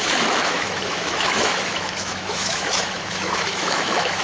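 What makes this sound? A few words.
lake waves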